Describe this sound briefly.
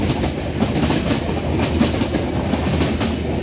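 A diesel-hauled Bangladesh Railway passenger train passing at speed.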